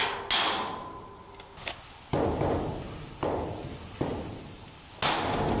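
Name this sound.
hammer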